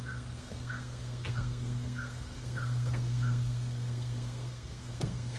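A crow cawing eight times in quick succession, about two caws a second, over a steady low hum, with a sharp knock near the end.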